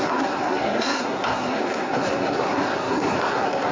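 Kitchen knife chopping cooked mutton on a wooden cutting board: quick, irregular chops, several a second, over steady background noise.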